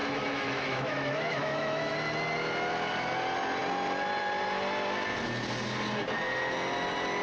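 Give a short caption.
MINI Challenge race car engine heard from inside the cockpit at racing speed.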